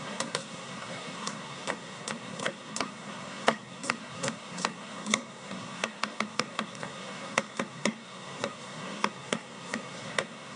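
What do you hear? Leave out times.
Kitchen knife slicing a red onion on a wooden cutting board: runs of quick, crisp chops, the blade knocking the board with each cut, with short pauses between runs. A steady low hum lies under it.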